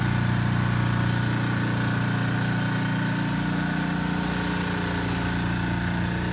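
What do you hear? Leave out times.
Bitimec single-brush power wash machine running with a steady, pitched mechanical hum as its brush works along the side of a motorhome.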